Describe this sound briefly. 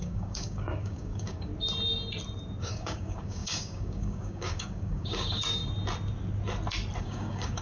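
Close-up eating sounds: irregular wet mouth clicks and chewing while fingers pick through pounded long-bean salad on a metal tray, over a steady low hum.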